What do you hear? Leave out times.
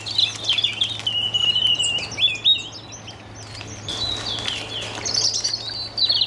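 Songbirds singing: quick chirps and warbled phrases.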